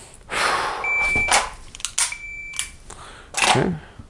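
Shot timer's start beep, then a single sharp dry-fire click from an unloaded pistol, followed straight away by the timer's par beep, set 1.25 seconds after the start beep. A breathy rush of noise comes just before the first beep.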